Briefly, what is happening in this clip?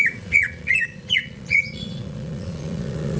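Cucak ijo (a leafbird) singing in four bouts, each a quick run of sharp notes falling in pitch and ending in a short chatter.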